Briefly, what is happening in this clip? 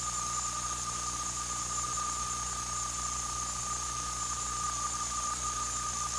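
A steady high-pitched electrical whine with a low hum and hiss underneath, unchanging throughout, with no game or crowd sounds standing out. It is typical of interference on an old videotape recording's audio track.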